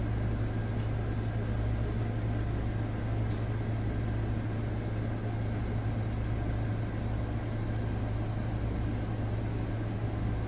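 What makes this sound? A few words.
hum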